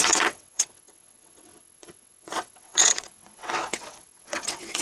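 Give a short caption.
Handling noises from a compact fluorescent bulb's plastic housing, circuit board and attached wires being moved about by hand: scattered clicks, knocks and rustles.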